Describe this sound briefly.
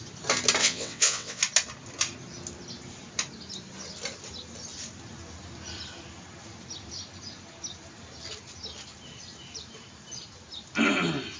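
Small birds chirping over and over.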